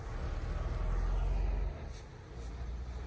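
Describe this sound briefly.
Sinotruk dump truck's diesel engine running as the truck pulls away down the road.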